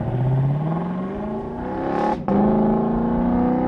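Lexus LC 500's naturally aspirated 5-litre V8 accelerating away, its pitch climbing. About two and a half seconds in, the engine note breaks briefly for an upshift of the automatic gearbox, then climbs again from a lower pitch.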